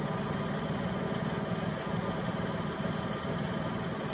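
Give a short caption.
Compact farm tractor's engine idling steadily.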